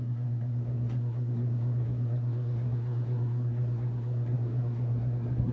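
Hunter Original ceiling fan's oil-bath motor running with a steady low electrical buzz. The buzz is a little worse than it should be because the fan hangs without its usual bushing, and the motor is running without oil.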